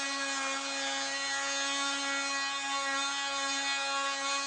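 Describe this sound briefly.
Drill-driven sander running at a steady high speed with a continuous whine while scuffing the skeg of an outboard motor's lower unit.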